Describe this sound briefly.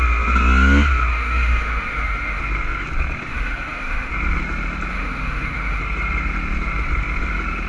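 Dirt bike engine revving up and down again and again while riding, heard through a helmet-mounted camera with heavy low wind rumble.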